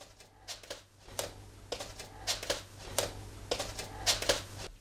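Crackling static with a low steady buzz on a phone line, boosted in volume: irregular clicks and crackles over a hum that cuts off near the end.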